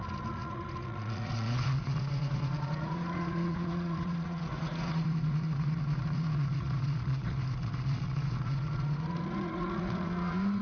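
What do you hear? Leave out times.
2003 Yamaha R1's inline-four engine under way on track.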